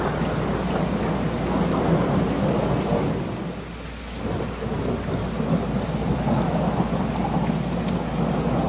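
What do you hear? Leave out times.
Thunder rumbling over steady rain.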